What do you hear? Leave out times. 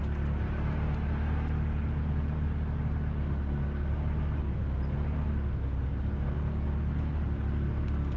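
Off-road vehicle engine running at a steady, even drone as it drives a dirt trail, heard from on board.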